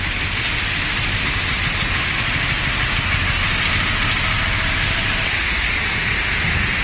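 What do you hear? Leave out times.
Heavy monsoon rain pouring onto roads and pavement, a dense, steady hiss, with an uneven low rumble underneath.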